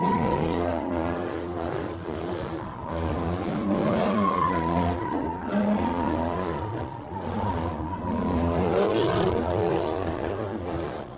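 A car doing donuts: its tyres squeal in a long held tone over the sound of the engine revving up and down.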